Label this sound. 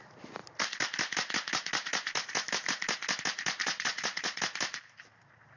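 rifle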